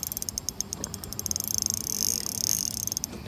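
Fishing reel's drag clicking rapidly as a hooked fish pulls line off the spool. The fast ticking quickens into an almost continuous buzz about one and a half seconds in, then stops shortly before the end.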